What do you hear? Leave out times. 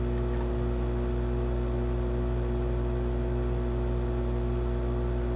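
Hot air handpiece of a Kendal 852D+ rework station blowing steadily, its fan giving a constant whir with a steady hum, while heating a surface-mount chip to melt its solder.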